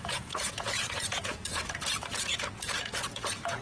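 A wooden pestle pounds tam pa (spicy papaya salad) in a clay mortar while a metal spoon scrapes and turns the mix. It is a rapid, irregular run of short knocks.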